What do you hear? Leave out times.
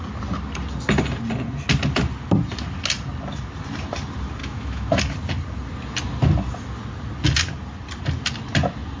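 Irregular clicks and knocks of a Stihl combi engine unit's plastic housing and loose parts being handled and set down on a wooden workbench.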